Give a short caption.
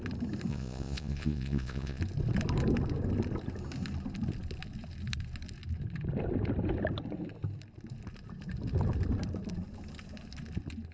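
Scuba diver's regulator underwater: exhaled bubbles gurgle out in repeated rushing bursts, with scattered clicks and knocks from handling gear.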